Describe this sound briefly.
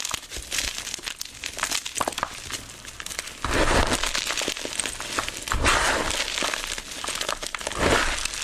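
Blocks of gym chalk crunching and crumbling as bare hands squeeze and crush them in a bowl of loose chalk powder. The crackle is continuous.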